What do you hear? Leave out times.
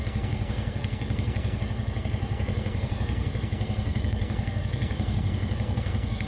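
An engine running steadily at an even idle, a low constant hum with no change in speed.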